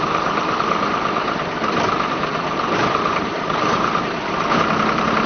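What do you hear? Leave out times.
Small electric DC motor of a homemade model tractor running continuously, driving the wheels through its gear train with a steady high whine.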